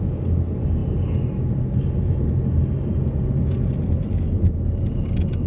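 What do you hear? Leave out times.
Car driving slowly, its engine and tyre noise heard from inside the cabin as a steady low rumble.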